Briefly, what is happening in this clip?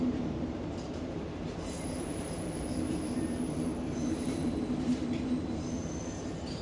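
Passenger train running along the line, heard from inside the carriage: a steady low rumble of wheels on rail.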